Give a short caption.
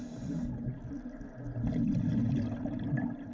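Scuba diver breathing through a regulator underwater: a hissing inhale.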